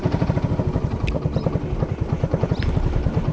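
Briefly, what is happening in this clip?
Vehicle engine idling with a fast, steady throb.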